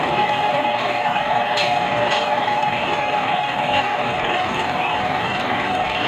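Steady mechanical hum with a fine buzzing texture, holding level throughout, with a couple of faint light ticks a little over one and a half seconds in.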